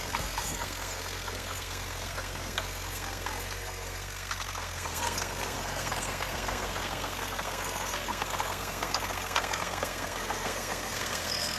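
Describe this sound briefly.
Diesel engine of heavy earth-moving machinery running steadily under a continuous low drone, with a couple of brief sharp clanks.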